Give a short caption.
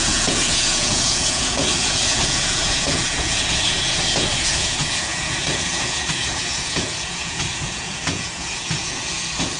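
Steam locomotive running light past at low speed: steam hissing over a low rumble and a regular run of sharp clicks from the wheels.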